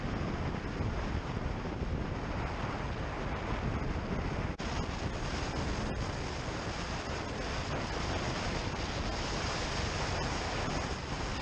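Wind rushing over the microphone of a camera mounted on a moving bike at road speed, a steady loud rush with a few very short dropouts.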